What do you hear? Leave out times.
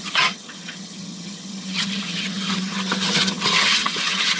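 A compressed-air blow gun hissing in short, irregular blasts while cleaning a brake caliper piston.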